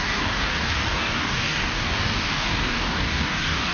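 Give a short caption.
Heavy rain falling, a steady dense hiss.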